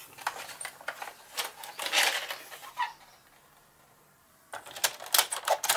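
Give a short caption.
Plastic toy bus being handled: its body and wheels click and rattle in hand.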